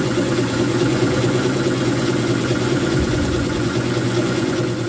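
Domestic zigzag sewing machine running steadily at an even speed, stitching a dense zigzag finishing stitch through towel fabric held in an embroidery hoop.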